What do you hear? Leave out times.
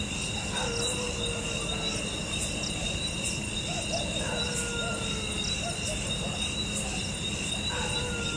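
Crickets and other insects chirring steadily.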